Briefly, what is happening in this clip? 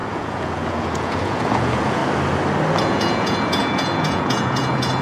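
NJ Transit passenger train rolling away from the crossing, its rail noise fading.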